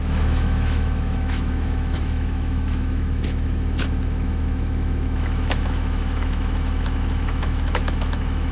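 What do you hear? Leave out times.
Cat 303 CR mini excavator's diesel engine running steadily, with scattered clanks.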